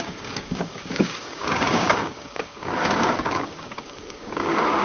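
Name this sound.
breathing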